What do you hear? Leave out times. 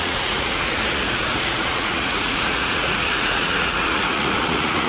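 Cars driving slowly through deep floodwater on a street, their tyres pushing water aside in a steady wash of splashing and spray over the engines running.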